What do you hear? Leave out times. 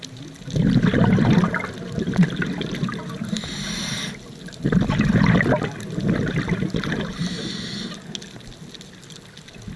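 Scuba diver breathing through a regulator underwater.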